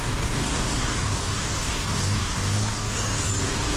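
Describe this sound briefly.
A motorbike riding through heavy city traffic: a steady, dense noise of engines and tyres on the road, with brief faint high squeals coming and going.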